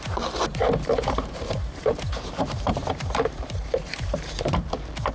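Screwdriver backing a screw out of the plastic instrument-cluster hood, with irregular clicks and light taps of the tool and screw against the trim.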